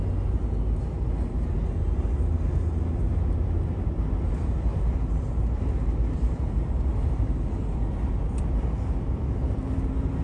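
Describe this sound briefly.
Vehicle driving: a loud, steady low rumble of engine and road noise that holds even throughout.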